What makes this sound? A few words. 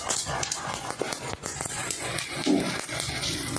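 frying paratha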